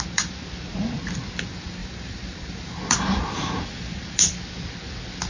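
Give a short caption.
Light, irregular metallic clicks and ticks from a dimple pick and tension wrench working the pins of a dimple lock. The pick is being felt across the pins, with a few sharper clicks among fainter ones, over a faint steady low hum.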